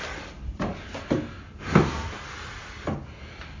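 A few light knocks and rubbing sounds over a faint hiss, the loudest knock about two seconds in: handling noise as the camera is moved around inside the wood-framed trailer.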